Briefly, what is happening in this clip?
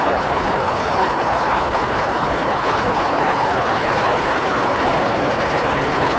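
A train rolling past close by with a steady rumble of wheels on rail.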